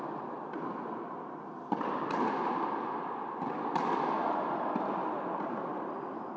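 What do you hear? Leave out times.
Frontenis rally.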